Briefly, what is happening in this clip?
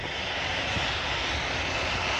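Boeing 737 jet engines at taxi power: a steady whine over a low rumble as the airliner rolls past.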